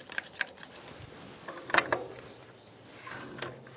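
One-handed bar clamp being squeezed tight on a stack of lumber: a run of small clicks from the trigger mechanism, with one sharper knock of wood or clamp about two seconds in and a few more clicks later.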